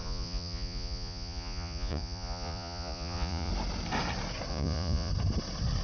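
Mahindra Scorpio-N SUV driving slowly over a dirt track some way off, its engine a low rumble, with insects chirring steadily in the background. A single sharp click comes a little over a third of the way in, and there are a few low knocks near the end.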